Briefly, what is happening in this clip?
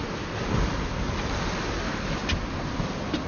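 Wind buffeting the microphone over the wash of sea water: a steady rushing noise with a few faint clicks.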